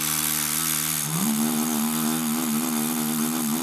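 Lips free buzzing a steady low note while the player sings through his throat at the same time: multiphonics, two pitches at once. About a second in, the sung pitch slides up and holds above the buzz with a slight waver.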